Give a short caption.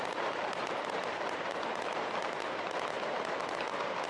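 Fireworks display: a dense, continuous crackle and rumble of aerial shells bursting over a burning pyrotechnic waterfall.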